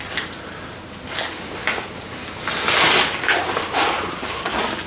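Plastic snack pouch crinkling and rustling as it is handled, in a few short crackly bursts with small clicks, the loudest about two and a half seconds in.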